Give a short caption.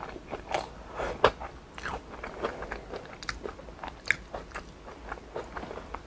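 A person chewing and biting food close to the microphone: a run of short, sharp, irregular mouth clicks.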